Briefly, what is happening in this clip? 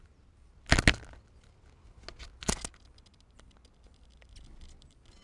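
Brazilian tanager striking the trail camera's housing as it fights its own reflection.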